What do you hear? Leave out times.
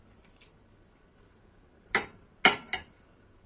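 Metal wire skimmer and utensils clinking and scraping against a cooking pot and a plate in scattered, irregular knocks as boiled chicken pieces are lifted out of the broth.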